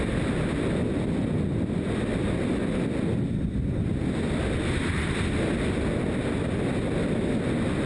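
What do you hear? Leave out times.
Steady, loud wind noise on a helmet-mounted action camera while riding a Yamaha Ténéré motorcycle along a gravel track, with the bike's engine running beneath it.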